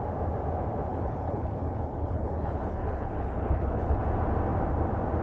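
Voyager 2's Uranus radio and plasma-wave data turned into sound: a steady, deep, rushing rumble with little high end and a faint hollow tone in the middle, swelling slightly about three and a half seconds in.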